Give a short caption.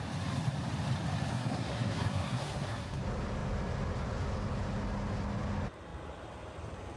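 Large harvest machines running in a field, the combines and tractor engines giving a steady low drone over a rush of noise.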